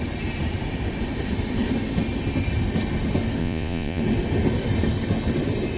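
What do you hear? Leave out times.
Passenger coaches of an express train rolling past close by, a steady, continuous rumble of wheels on rail.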